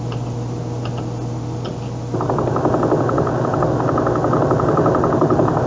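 Pulsar radio signal from the Arecibo radio telescope's receiver played as sound. A low steady hum and hiss comes first. About two and a half seconds in, a louder rapid, even train of ticks in noise starts, the pulsar's pulses.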